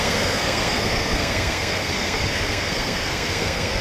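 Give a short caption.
Low surf breaking and washing in over a flat sandy beach.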